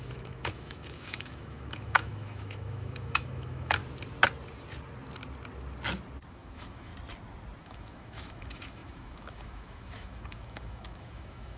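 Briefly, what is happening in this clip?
Glossy glitter slime being stretched, folded and pressed by hand.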